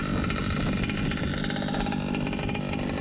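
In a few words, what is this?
RC car engine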